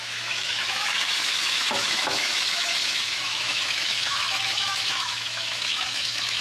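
Chicken pieces shallow-frying in a little oil in a pan, the oil sizzling steadily, with a couple of faint clicks about one and a half seconds in.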